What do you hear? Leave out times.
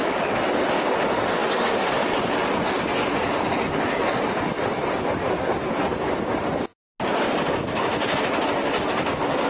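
Timber-bodied railway passenger carriage running at speed, the steady rumble and clickety-clack of its wheels on the rails heard from an open carriage window, partly inside a tunnel.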